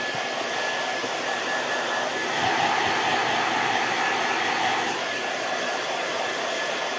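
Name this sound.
hair dryer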